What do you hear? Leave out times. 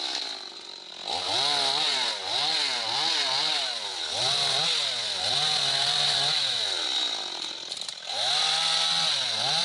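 Stihl two-stroke chainsaw running at idle and revving repeatedly to full throttle as it cuts into a felled trunk and its branches.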